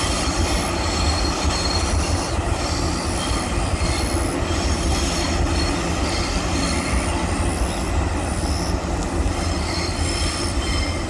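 A passenger train running along the track, heard from on board: a steady low rumble from wheels and rails, with short high wheel squeals that come and go.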